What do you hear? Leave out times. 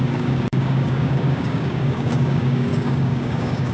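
Steady low mechanical hum with a droning pitch, and a few faint clicks.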